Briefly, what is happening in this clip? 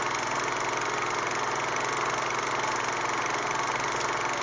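Film projector running.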